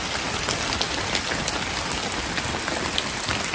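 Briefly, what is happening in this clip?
Steady rain falling in a redwood forest, a faint even hiss dotted with many small drop ticks.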